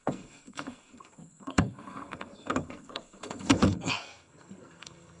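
Several knocks and clanks against the aluminium jon boat as the bow-mounted electric trolling motor is handled, the loudest a little before four seconds in. About four and a half seconds in, a steady low hum begins, the electric trolling motor running.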